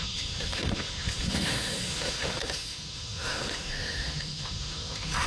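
Handling noise aboard a plastic fishing kayak as a spinning rod and reel are worked: a few sharp clicks and knocks over a low background, with a louder cluster of knocks near the end.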